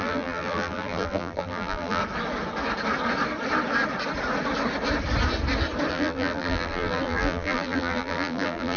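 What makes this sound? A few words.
duck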